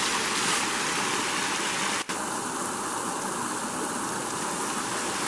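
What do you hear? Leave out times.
Shallow rocky brook running and splashing over stones in a small cascade, a steady rushing water noise.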